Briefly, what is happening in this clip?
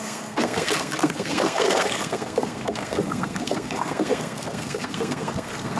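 Kayak paddling: water splashing and dripping from the paddle blades.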